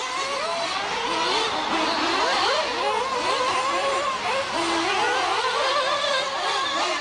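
Several nitro RC cars' small glow-fuel two-stroke engines racing together, a pack of overlapping high whines rising and falling as they rev and back off around the track.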